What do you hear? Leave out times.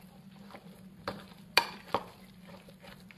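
Metal spoon clinking and scraping against a glass bowl while stirring a thick cottage-cheese mixture.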